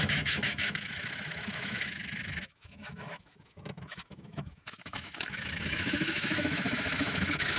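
100-grit sandpaper rubbed by hand over the painted steel floor of a microwave's cavity, quick back-and-forth scratching strokes that scuff off loose, peeling paint and rust before repainting. The sanding stops for a couple of seconds about a third of the way in, then resumes as a steadier scratching.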